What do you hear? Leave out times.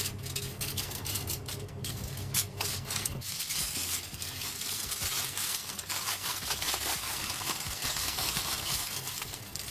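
Aluminium foil crinkling and crumpling under the hands as it is folded and scrunched tightly around whole aubergines: a dense run of crackles.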